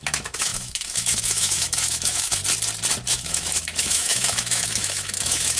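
Clear plastic wrapper crinkling as it is handled and pulled open.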